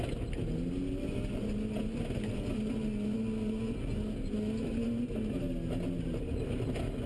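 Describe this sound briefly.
Mazda RX-7's 13B rotary engine heard from inside the cabin, revving up and down through the gears at full effort on a dirt course.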